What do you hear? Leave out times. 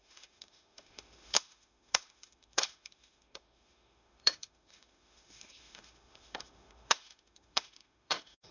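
A hatchet chopping at a thin upright wooden pole.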